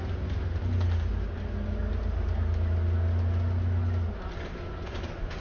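Bus engine heard from inside the cabin, pulling with a steady low drone. About four seconds in it eases off and drops in level as the throttle is lifted and the bus coasts.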